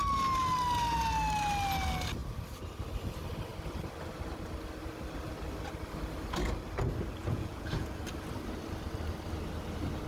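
Police car siren wailing in one slow sweep, rising briefly then falling, cut off suddenly about two seconds in. After it a steady low rumble, with two sharp knocks half a second apart about six seconds in.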